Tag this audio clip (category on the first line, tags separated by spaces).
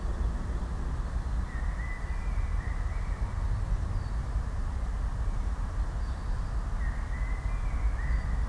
Soundscapes > Nature
alice-holt-forest field-recording natural-soundscape nature phenological-recording soundscape